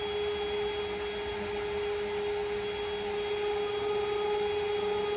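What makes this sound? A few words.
cordless drill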